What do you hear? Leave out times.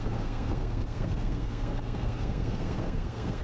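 Motorcycle riding at a steady cruising speed: a steady low engine drone under heavy wind noise buffeting the microphone.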